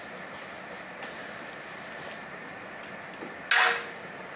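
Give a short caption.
Soapy hands pressing and gently rubbing wet wool fiber under wet bubble wrap, heard as a faint steady hiss with a few soft ticks.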